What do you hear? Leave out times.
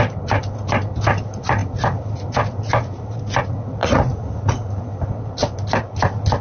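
Kitchen knife chopping bitter melon on a round wooden chopping board, each cut a sharp knock of the blade on the wood.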